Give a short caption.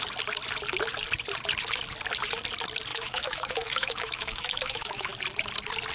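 Water trickling and bubbling steadily, full of small crackling splashes.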